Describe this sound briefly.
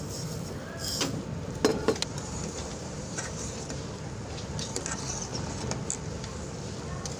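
Falsa berries simmering in sugar syrup in an aluminium saucepan, bubbling steadily.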